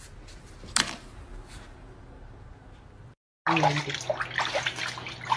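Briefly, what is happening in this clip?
A kitten mewing.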